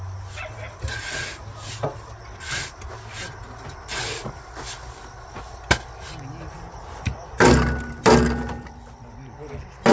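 A few sharp, loud strikes of something hard, each with a short ringing tail: two in quick succession past the middle and one more near the end, after fainter scrapes and a single click.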